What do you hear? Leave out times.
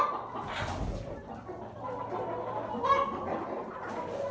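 A flock of Kadaknath chickens clucking on and off in short calls.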